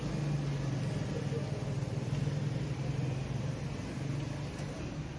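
Hot oil in a steel wok sizzling and bubbling over a steady low hum.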